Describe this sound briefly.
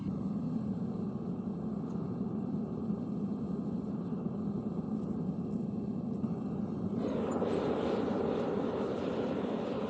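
Gas-fired melting furnace's burner running with a steady loud rush. The fuel tank is running low.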